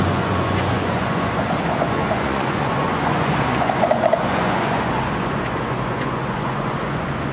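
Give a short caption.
City street traffic: cars and buses running past with steady road noise and engine hum, and a few brief knocks.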